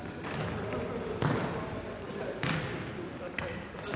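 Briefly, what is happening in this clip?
Futsal being played on a wooden sports-hall floor. The ball is kicked and bounces with sharp knocks, shoes squeak, and players call out to each other, all echoing in the hall.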